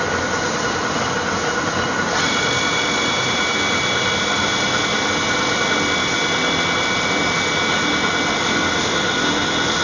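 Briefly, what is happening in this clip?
Large Weipert heavy lathe running under power.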